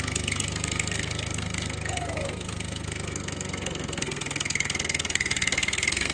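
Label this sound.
tractor engine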